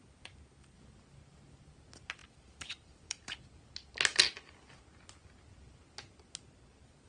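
Light clicks and taps of a small round plastic container being handled and opened, with a louder short clatter of clicks about four seconds in.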